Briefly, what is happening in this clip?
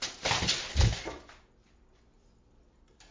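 Wooden boards being handled and set down.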